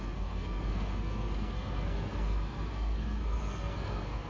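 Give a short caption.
Diesel engine of a SANY truck crane running steadily with a deep low rumble while it works the hydraulics to raise the boom.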